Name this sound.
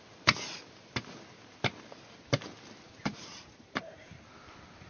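pickaxe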